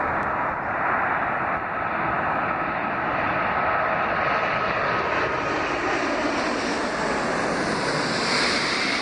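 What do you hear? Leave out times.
Airbus A380-841's four Rolls-Royce Trent 900 turbofans on final approach, passing low overhead.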